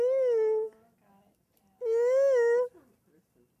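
A woman's voice humming or singing two long wordless notes, each about a second long, the pitch rising slightly and falling back.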